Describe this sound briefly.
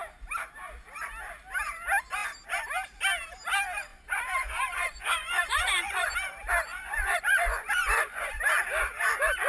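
A team of Siberian huskies yelping and barking together in a dense, continuous clamour. This is the excited din of sled dogs at hookup, eager to run.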